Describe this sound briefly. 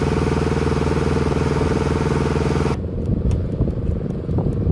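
Engine idling steadily, a continuous mechanical hum.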